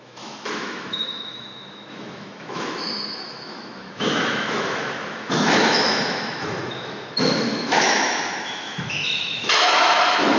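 Squash rally: the ball cracks off rackets and walls in a string of sharp hits that echo around the court, loudest about five and nine seconds in, with short high squeaks of shoes on the wooden floor in between.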